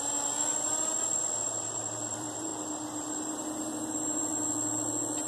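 QAV250 quadcopter's four Emax MT2204 brushless motors spinning 5040 bullnose propellers, buzzing steadily in flight with the pitch wavering slightly, over a constant high-pitched whine.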